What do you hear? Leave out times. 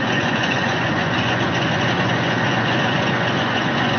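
Original-engine DMF15HSA diesel of a KiHa 40 railcar running under power, heard from inside the carriage.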